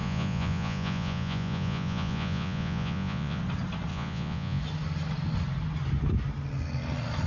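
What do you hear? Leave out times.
Caterpillar D6R crawler dozer's diesel engine running steadily as the machine works, with a fast, even clatter over the engine hum.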